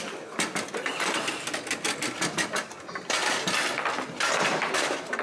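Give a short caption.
Table-football play on a Bonzini table: rapid, irregular clacks and knocks of the ball being struck by the rod figures and hitting the table walls, with rods rattling, over background voices.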